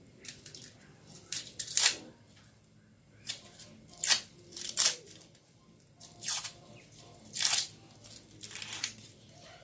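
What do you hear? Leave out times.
Dry, papery skin of a large onion crackling and tearing as it is peeled and cut away with a knife on a plastic cutting board, in a series of short, irregular bursts.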